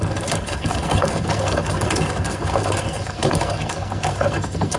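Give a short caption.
Seed meter and chain drive of an Allis-Chalmers corn planter row unit run through a test, clicking and rattling quickly and steadily, over a low steady hum. This row unit has been under-seeding, dropping about 20 seeds in 32 feet.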